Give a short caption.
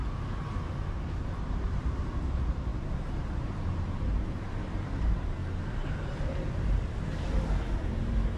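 Busy city street traffic: a steady low rumble of passing vehicles.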